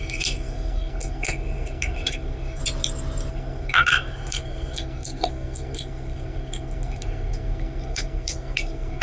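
Soft yellow slime squeezed out of a small plastic cup and then poked and pressed with fingertips, giving scattered sticky clicks and small pops, one louder squelch about three and a half seconds in and quicker clicks near the end. A faint steady hum runs underneath.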